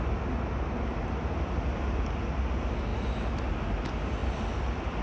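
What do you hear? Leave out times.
Steady in-flight cabin noise of an airliner: the constant rush of engines and airflow, even in level throughout.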